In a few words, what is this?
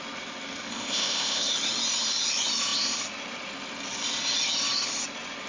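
belt sander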